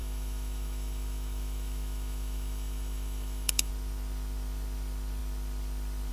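Steady low electrical hum, with a computer mouse button clicked once about three and a half seconds in: a quick press-and-release pair of ticks.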